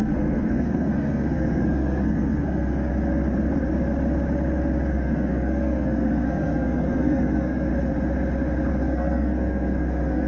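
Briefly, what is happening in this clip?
Yamaha MT-07's 689 cc parallel-twin engine running steadily under way, heard from the bike itself.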